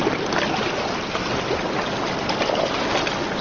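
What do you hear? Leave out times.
Seashore ambience.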